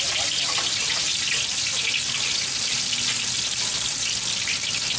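Vegetable fritter batter deep-frying in a large wok of hot oil: a steady sizzle with many small crackling pops.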